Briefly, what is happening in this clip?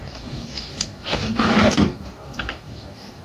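Aerosol spray paint cans hissing in short bursts, with sharp clinks and knocks of cans and caps being picked up and set down on the table.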